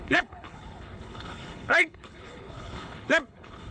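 A man's voice giving short single-syllable shouted calls, three of them about a second and a half apart, each falling in pitch, like a drill instructor's count. Faint steady outdoor background noise lies underneath.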